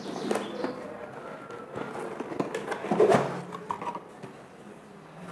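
A cardboard box being handled and its lid opened: scraping, rustling and light knocks of cardboard, loudest about three seconds in.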